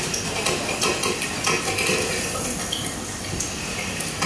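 Irregular light clinks and taps of glassware and cutlery being handled in a bar.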